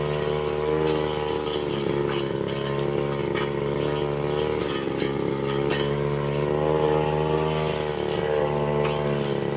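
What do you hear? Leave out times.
Backpack brush cutter engine running hard as its steel blade cuts through grass mixed with woody stems and roots. The engine note sags and recovers several times as the blade bites into the growth.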